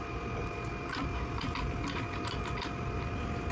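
Light, scattered metallic clicks of a spindle collet nut and router bit being handled during a bit change, about eight small ticks spread over a few seconds.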